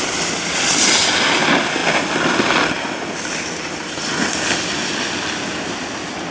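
Wind rushing over the microphone and snow hissing and scraping under a rider sliding down a packed ski slope, loudest from about a half to two and a half seconds in, with a sharp knock about one and a half seconds in.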